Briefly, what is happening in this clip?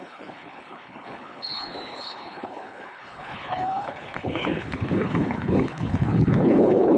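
Outdoor sideline ambience at a lacrosse game: distant voices of players and spectators over wind on the microphone.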